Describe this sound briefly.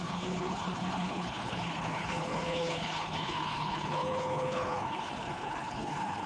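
Diesel container trucks running and moving slowly, a steady engine hum and rumble under thin, slowly wavering high tones.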